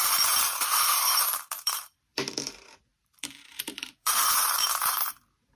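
Small metal charms jingling and clinking as they are shaken and cast: two longer stretches, at the start and about four seconds in, with short bursts between.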